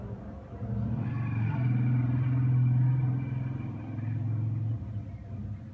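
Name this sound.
engine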